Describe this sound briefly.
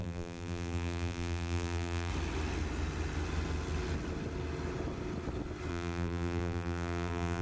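Caterpillar 12K motor grader's diesel engine running under load as its blade cuts and pushes dirt along a road shoulder: a steady low drone with a high whine on top.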